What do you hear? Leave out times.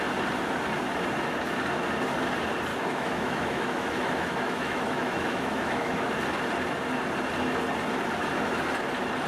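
Monarch 32 NN engine lathe running under power: a steady mechanical noise from its 30-horsepower main motor and geared headstock.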